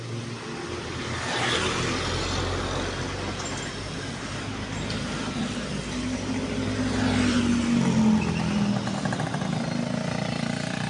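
Road traffic: the engines and tyres of cars, a minivan and motorbikes passing close by. Around the middle one vehicle's engine note falls slowly in pitch as it goes past.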